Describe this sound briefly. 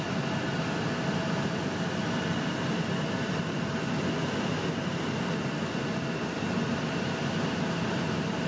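Helicopter in flight: steady engine and rotor noise, a dense rumble with a constant high whine over it.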